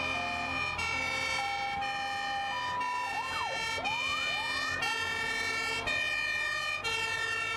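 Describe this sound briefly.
Fire engines and emergency vehicles passing in a line with sirens sounding.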